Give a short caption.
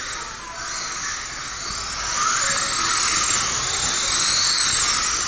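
Kyosho Mini-Z radio-controlled car running laps: a high whine from its small electric motor and gears, rising and falling with the throttle, over a steady hiss.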